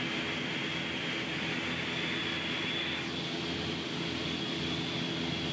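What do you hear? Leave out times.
Cabin drone of a light twin-engine piston aircraft's engines and propellers, heard through the cockpit.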